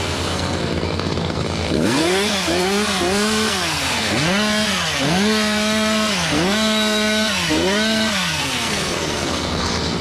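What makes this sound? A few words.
chainsaw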